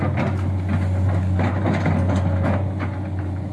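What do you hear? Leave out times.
Komatsu hydraulic excavator's diesel engine running steadily while its bucket pushes through undergrowth, with crackling and snapping of brush and small branches.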